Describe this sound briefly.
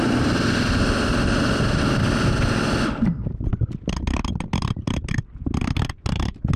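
Shop vacuum running steadily while its hose sucks up rotted plywood debris.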